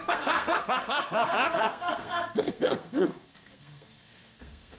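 People laughing in a burst of chuckles and snickers for about three seconds after a joke, then it dies away, leaving a faint sizzle of sausage frying in a skillet.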